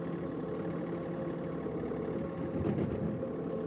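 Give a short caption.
John Deere 3046R compact tractor's three-cylinder diesel engine running steadily while the loader bucket pushes snow.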